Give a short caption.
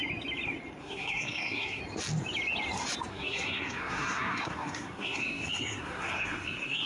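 Songbirds chirping in quick repeated phrases, on and off, over faint outdoor background noise.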